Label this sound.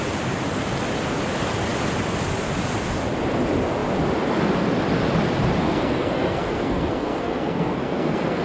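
river rapids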